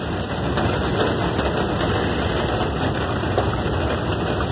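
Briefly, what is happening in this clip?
Heavy rain pattering steadily, a dense even patter with a few sharper taps scattered through it.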